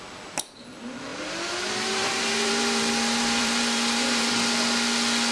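A single click from the receiver board's electromechanical relay pulling in, then a square DC cooling fan spinning up as the relay switches its power on. Its whir and air rush rise in pitch over about a second and a half, then run steady.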